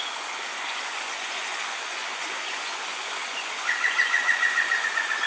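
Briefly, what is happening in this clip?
Outdoor ambience: a steady hiss with small birds chirping in short high notes.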